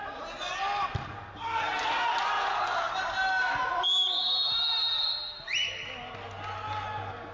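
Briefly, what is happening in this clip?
A football being kicked on an artificial-turf five-a-side pitch, with players and onlookers shouting.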